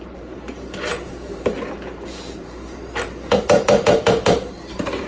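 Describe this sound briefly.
A metal spoon scooping and clinking in a plastic tub of water-soaked kibble.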